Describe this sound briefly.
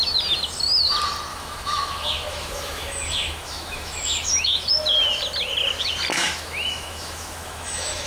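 Small songbirds chirping and singing throughout.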